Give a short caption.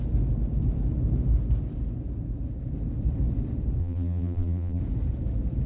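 Airbus airliner cabin noise heard from a passenger seat: a steady drone on final approach.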